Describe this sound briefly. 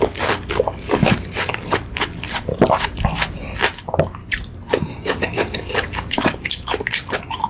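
Close-miked mouth sounds of eating watermelon hwachae: wet chewing, crunching of watermelon chunks and slurping of the fruit punch. A wooden spoon clicks and scrapes now and then in a plastic bowl.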